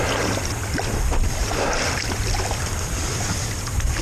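Wind rumbling on the microphone, with a few faint water splashes from a hooked steelhead thrashing at the surface close to the bank.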